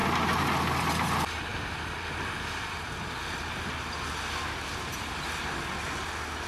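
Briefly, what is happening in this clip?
LiuGong crawler dozer's diesel engine running under load while the blade pushes dirt, with a faint wavering squeal over the steady engine hum.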